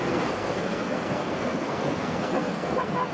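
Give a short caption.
Steady rush of a rocky mountain stream pouring between boulders below a waterfall.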